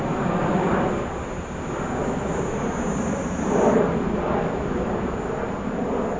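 Twin Rolls-Royce Trent 700 jet engines of a China Eastern Airbus A330-343 climbing out after takeoff, heard as a broad, uneven rumble that swells a little about half a second in and again about three and a half seconds in, then fades toward the end.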